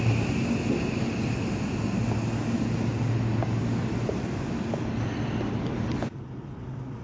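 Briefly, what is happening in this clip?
Seibu electric commuter train arriving.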